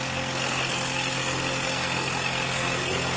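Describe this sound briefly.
A compressed-air-powered Motorynka moped prototype's motor running.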